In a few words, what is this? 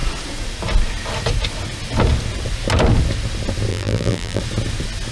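spatula and pan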